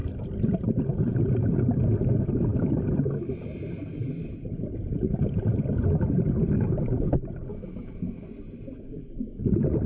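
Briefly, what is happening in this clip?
Scuba diver breathing through a regulator underwater.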